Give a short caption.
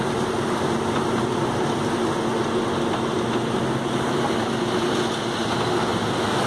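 A vehicle engine humming steadily under a constant wash of rain and moving floodwater, heard from inside the vehicle.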